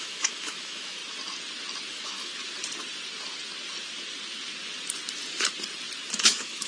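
A wild boar rooting and moving at the edge of a pool: scattered taps and knocks, denser and louder near the end as it comes close, over a steady hiss.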